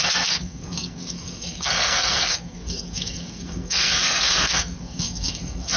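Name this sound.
aerosol spray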